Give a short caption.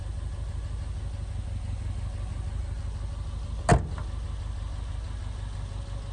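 Citroën CX 25 GTI Turbo 2's turbocharged 2.5-litre four-cylinder engine idling steadily with a low rumble. Three sharp clicks come at intervals over it.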